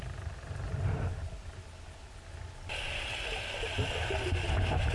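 Underwater sound picked up by a GoPro Hero 3+ in its housing: a muffled low rumble, with a hiss coming in suddenly about three seconds in, followed by a scatter of sharp clicks and knocks.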